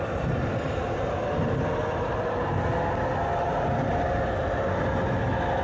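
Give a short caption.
Model railroad diesel locomotives pulling a freight train along the layout track: a steady running sound with a hum that grows louder as the train approaches.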